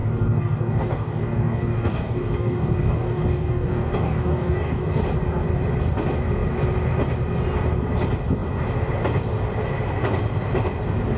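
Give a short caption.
The Umisachi Yamasachi's KiHa 125 diesel railcar running along the line, heard from inside at the front: a steady engine drone with wheel clicks over the rail joints.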